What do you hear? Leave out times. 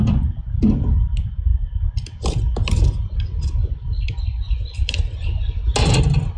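Food-preparation handling: a scattered series of knocks and clicks, about eight in all, over a steady low rumble.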